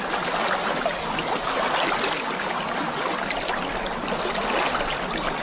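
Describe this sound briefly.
Steady running, lapping water with small trickles and splashes, a continuous water recording.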